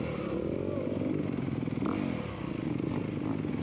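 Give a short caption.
Honda CRF250R's single-cylinder four-stroke engine under way on a dirt bike.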